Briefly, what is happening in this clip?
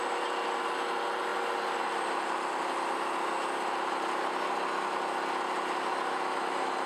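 Norwood LumberPro HD36 portable bandsaw mill running steadily, its gas engine driving the band blade through an elm log.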